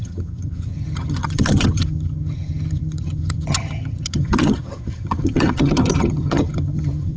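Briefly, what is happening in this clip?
Metal clinking and knocking as a wire fish stringer and its clips are handled and fish are clipped onto it, with scattered sharp knocks. A steady low hum runs underneath.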